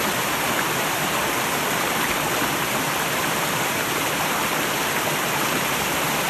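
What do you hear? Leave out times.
Small woodland stream flowing.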